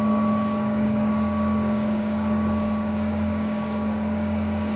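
A steady low electrical hum with faint background hiss.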